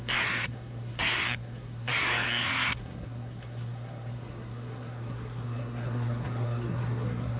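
Three bursts of hiss about a second apart, the last one longer, over a steady low hum. The hissing stops about two and a half seconds in, leaving the hum.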